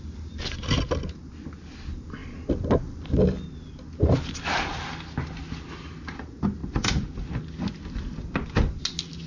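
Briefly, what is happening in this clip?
Irregular clicks, snaps and knocks of plastic push-tab retainers being pried out and a plastic underbody splash shield being handled and flexed.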